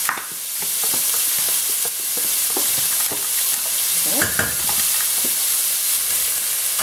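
Diced bacon, onions and kohlrabi sizzling in a hot stainless steel pot, with a steady frying hiss. A wooden spoon scrapes the bacon out of a plastic tub and stirs, knocking sharply a few times, near the start, about four and a half seconds in and about six and a half seconds in.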